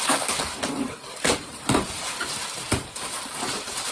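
Tissue paper rustling and cardboard gift boxes being handled and opened, with three sharp knocks in the middle.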